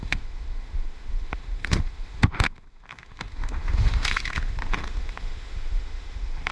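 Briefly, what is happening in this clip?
River water sloshing and splashing around an inflatable kayak.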